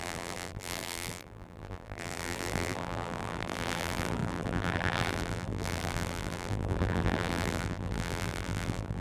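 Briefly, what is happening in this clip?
Wind buffeting the microphone.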